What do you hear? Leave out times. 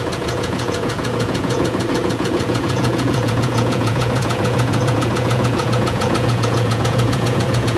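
1966 Philco Flex-A-Wash washing machine running.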